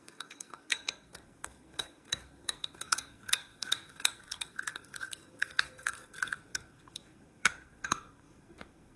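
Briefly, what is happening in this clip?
A small metal spoon stirring and scraping a thick paste of melted coconut oil, baking soda and cornstarch in a small glass jar.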